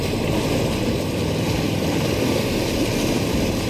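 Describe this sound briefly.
Steady rushing of choppy water and spray around a small center-console boat running through rough inlet water, with its engine running under the water noise.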